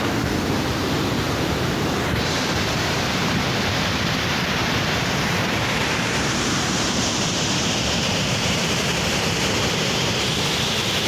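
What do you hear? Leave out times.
Water pouring through open canal sluice gates into a churning pool of white water.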